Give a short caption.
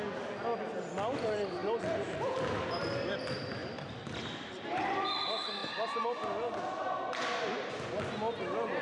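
Basketball bouncing on a hardwood gym floor, with indistinct voices, all echoing in a large hall.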